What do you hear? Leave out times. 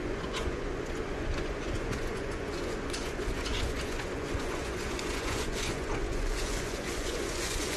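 Plastic bag and foam packing wrap rustling and crinkling as they are handled and pulled off a plate, with irregular short rustles and scrapes, over a steady background hum.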